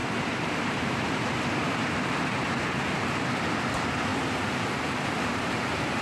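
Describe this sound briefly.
Heavy rain falling on a tin roof: a steady, dense hiss.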